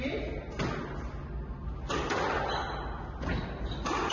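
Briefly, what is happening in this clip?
Squash ball being struck back and forth in a rally: sharp, irregularly spaced smacks of racquet on ball and ball on the court walls, about a dozen in all, each with a short echo in the hall.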